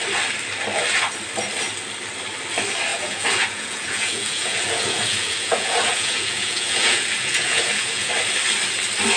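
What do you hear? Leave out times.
Metal spatula scraping and stirring soaked rice in a kadhai, a steady run of irregular scrapes and clicks as the rice is roasted in ghee.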